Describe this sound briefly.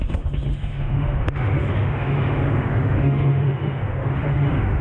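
Wind buffeting the microphone of a camera on a surfboard's nose as the board rides a wave, over the rush and splash of whitewater against the board.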